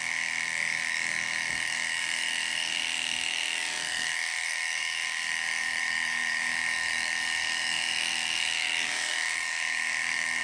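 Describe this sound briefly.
Masterclip Pedigree Pro A5 electric dog clipper running with a steady high-pitched buzz while its blade cuts through fake fur.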